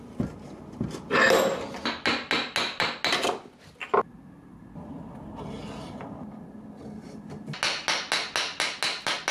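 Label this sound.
hand plane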